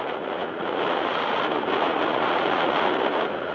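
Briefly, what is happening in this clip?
Wind rushing over the microphone of a camera on a paraglider in flight.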